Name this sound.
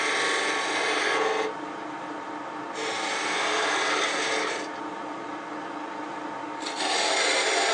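wood lathe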